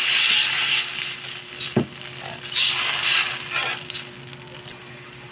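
Water poured into a hot metal wok of sautéed shrimp and shrimp paste, sizzling loudly, with a metal spatula knocking once against the pan and scraping as it stirs. The sizzle dies down over the last couple of seconds.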